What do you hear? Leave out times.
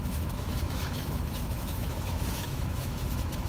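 Two Rottweiler puppies tussling over a rubber ball: faint scuffling and scraping, with a couple of sharp clicks, over a steady low background rumble.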